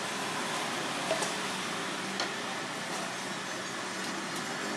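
Steady outdoor street background noise with a faint low, steady hum, and a few light clicks about a second in and again near two and a half seconds.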